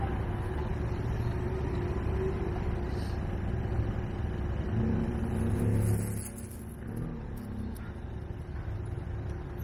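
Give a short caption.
Street traffic ambience: a steady low rumble of passing cars.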